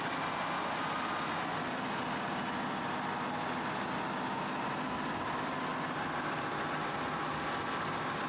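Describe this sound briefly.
Diesel engine of a Volvo L150H wheel loader running steadily under work, with a whine that rises and falls now and then as the loader moves.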